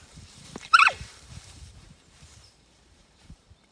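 An alpaca hums once, about a second in: a short, high, wavering call that slides down in pitch.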